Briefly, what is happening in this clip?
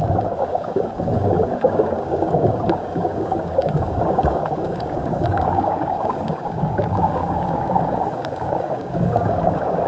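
Steady underwater bubbling and gurgling of air escaping from air-fed sea-walker helmets, heard muffled through an underwater camera housing.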